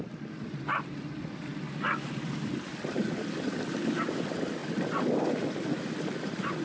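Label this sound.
dog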